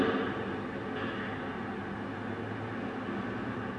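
Steady noisy ambience, a low rumble with hiss and no clear events, starting suddenly and holding level.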